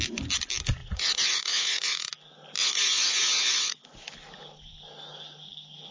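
Bait clicker on a fishing reel ratcheting as a flathead catfish takes line: a run of separate clicks, then two bursts of rapid clicking about a second long each, stopping a little after three and a half seconds in. The clicker going off is the sign of a bite.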